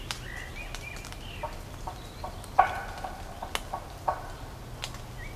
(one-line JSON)
{"title": "Sasino, forest - fire after rain", "date": "2013-06-28 18:24:00", "description": "forest ambience after heavy rain, lots of fat drops sliding down from the leaves. water splashing on the ground, branches, moss but the sonic sensation was similar to one sitting in front of a campfire due to the dynamic crackling.", "latitude": "54.76", "longitude": "17.74", "altitude": "27", "timezone": "Europe/Warsaw"}